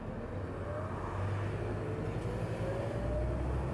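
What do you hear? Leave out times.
Scania K230UB bus's Scania DC9 nine-litre five-cylinder engine and ZF Ecomat automatic gearbox, heard from inside the passenger saloon.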